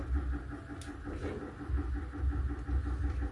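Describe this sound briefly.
Low steady electrical hum, with a few faint ticks from the soldered connector and its wires being handled.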